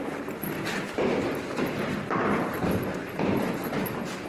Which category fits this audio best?
Sound effects > Human sounds and actions